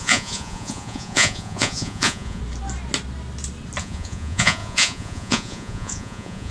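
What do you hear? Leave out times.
Eating sounds: a metal spoon clinking and scraping in a steel bowl of potato curry, along with wet chewing and lip-smacking, giving about eight sharp, uneven clicks.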